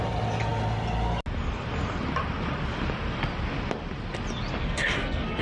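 Road traffic: a vehicle engine runs with a steady low hum that breaks off abruptly about one and a half seconds in. Even street noise follows, with one sharp click past the middle.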